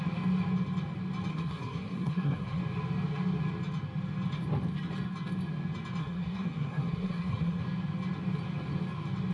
wind on a metal telephone pole, Istanbul
heavy wind blowing across a metal telephone pole on Burgazada
Kalpazankaya Sk, Burgazada, Turkey, 22 February 2010, 15:00